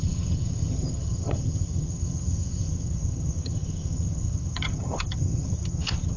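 Wind rumbling on the microphone over a faint, steady high hiss, with a single sharp click about one and a half seconds in and a handful of sharp clicks in the last two seconds.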